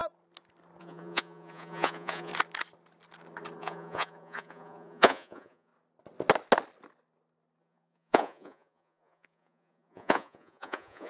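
Carbine shots from a line of several shooters, fired singly and unevenly spaced, some close together, each fired after a tap-rack clearance of a malfunction. A low steady hum sits under the first half.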